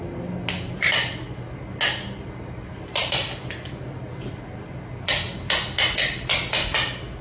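Sharp clicks from a tape measure being handled and pulled snug around a head: a few scattered clicks, then a quick run of about eight near the end.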